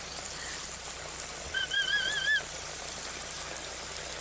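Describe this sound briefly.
Water spraying from a slip 'n slide's sprinkler jets and spattering on the plastic, a steady patter.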